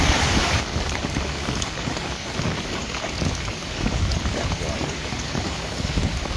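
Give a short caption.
Steady rain.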